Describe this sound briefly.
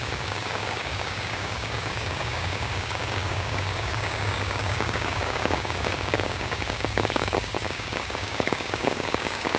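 Heavy monsoon rain falling steadily on grass, paths and puddles, an even hiss.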